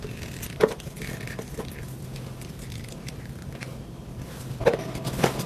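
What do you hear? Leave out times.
Hands squeezing a plastic toothpaste tube into a clear plastic dispenser, with crinkling and a run of small clicks and taps on plastic.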